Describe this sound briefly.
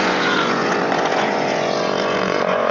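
Two gas-powered minibikes racing flat out, growing louder as they approach.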